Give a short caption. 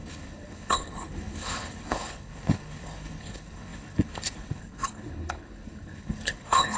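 Silicone spatula knocking and scraping against a plastic mixing bowl while working a crumbly wheat-flour and semolina mix: scattered taps.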